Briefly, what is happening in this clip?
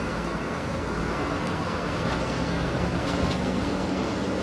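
TNSTC government bus's diesel engine running steadily under way, heard from inside the cabin, with a few light clicks and rattles.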